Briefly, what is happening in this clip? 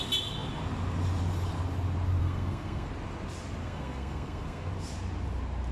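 Busy city avenue traffic: a steady low rumble of passing motor vehicles.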